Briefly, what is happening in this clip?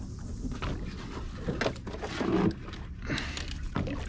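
Ambient sound aboard a small boat at sea: a steady low rumble and water against the hull, with a few light knocks scattered through.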